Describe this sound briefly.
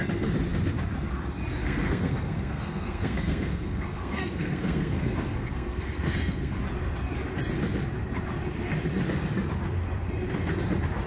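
Double-stack intermodal freight train rolling past close by: a steady low rumble of steel wheels on rail.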